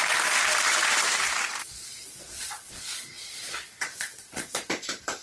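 Crowd applause that fades and cuts off about one and a half seconds in, followed by a few faint scattered taps.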